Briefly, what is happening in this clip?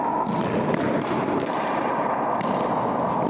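Racquetball rally: the ball hitting racquets, walls and floor in a series of sharp impacts at irregular intervals, each ringing on in the echo of the enclosed hard-walled court.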